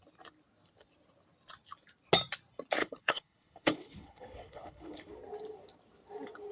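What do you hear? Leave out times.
Close-up chewing and wet mouth clicks of someone eating fish and rice with her fingers.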